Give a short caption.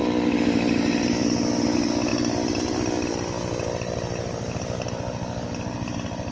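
Gas chainsaw felling a tree.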